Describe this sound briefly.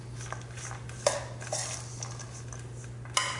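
Metal utensil stirring a stiff cauliflower, cornmeal, egg and cheese mixture in a stainless steel mixing bowl, with irregular scrapes and clinks against the bowl. A steady low hum runs underneath.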